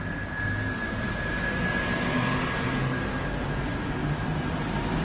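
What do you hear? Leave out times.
NMBS double-deck push-pull train, the M6 coaches led by their yellow-fronted cab car, running past close by. Wheels rumble on the rails with a steady high tone throughout.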